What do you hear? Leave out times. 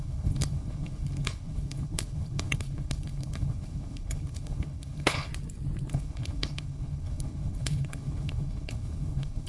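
Wood fire crackling: a steady low rumble of flames under constant small clicks and snaps, with a few louder pops.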